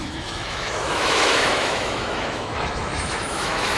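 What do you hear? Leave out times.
Gas turbine engine of an Elite Aerosports Havoc SS model jet in flight.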